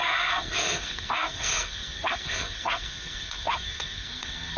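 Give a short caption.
A small dog giving over a dozen short, sharp high-pitched cries at irregular intervals.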